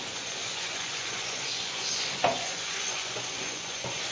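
Macaroni and cheese sizzling in a frying pan over a portable gas stove, stirred with a wooden spatula, which knocks sharply against the pan about two and a half seconds in and more lightly near the end.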